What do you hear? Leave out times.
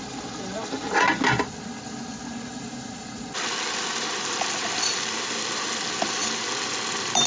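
Tomatoes, green chillies and potatoes sizzling in a metal pot while a metal spoon stirs them, clicking and scraping against the pot.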